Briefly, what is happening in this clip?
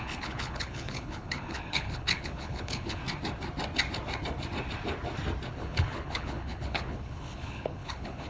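Wooden stylus scratching quick back-and-forth hatching strokes into black-coated rainbow scratch-art paper, a faint dry rasping made of many short strokes in a row.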